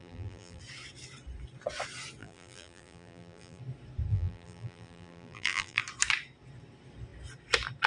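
Hard plastic toy doctor-set pieces handled, rubbed and tapped together: a couple of short scrapes early, a quick run of clicks about six seconds in, and a few sharp taps near the end.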